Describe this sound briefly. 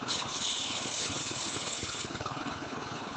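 Engine-driven homemade circular sawbench (srekel saw) running steadily, its blade ripping mahogany boards.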